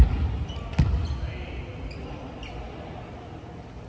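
A volleyball being struck during a rally in a gymnasium: two sharp smacks in the first second, a fainter one just after, and another near the end, each ringing briefly in the hall.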